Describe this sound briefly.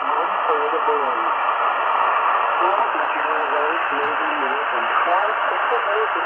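Tecsun PL-330 portable shortwave receiver's speaker playing the Canadian Coast Guard marine weather broadcast on 2749 kHz upper sideband: a voice reads the forecast through steady static and hiss, with the thin, telephone-like sound of single-sideband reception.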